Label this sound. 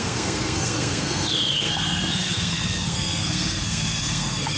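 outdoor ambience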